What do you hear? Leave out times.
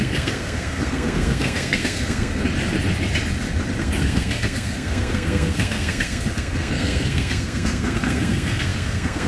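Freight train cars rolling past close by: a steady rumble of steel wheels on rail, with frequent sharp clicks as the wheels cross rail joints.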